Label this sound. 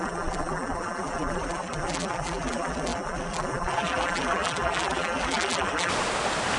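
peg hammer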